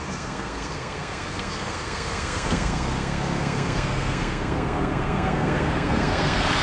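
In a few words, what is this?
traffic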